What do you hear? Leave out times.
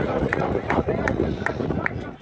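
Voices calling and shouting along the sideline of a football pitch.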